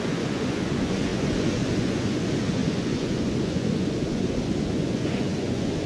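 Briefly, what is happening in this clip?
Ocean surf: a steady rushing wash of waves that swells and eases slowly.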